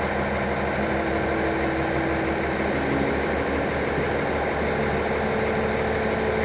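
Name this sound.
truck engine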